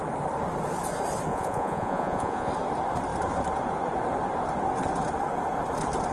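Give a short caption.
Steady road and engine noise inside a moving police patrol car, picked up by a body camera worn by the driver, with a few faint clicks and rustles.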